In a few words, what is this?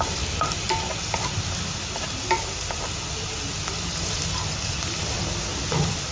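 frying food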